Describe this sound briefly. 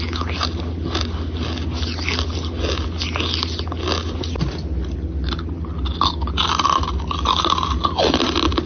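Close-miked chewing of hard, brittle charcoal: a steady run of small crunches over a low hum.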